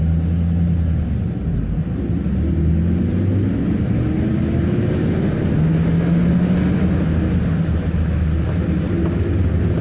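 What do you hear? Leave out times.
Ride noise inside a moving city passenger vehicle: a steady low rumble.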